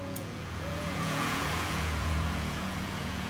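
A motor vehicle's engine and road noise swelling to a peak about one and a half seconds in and easing off again, as of a vehicle passing by in the background.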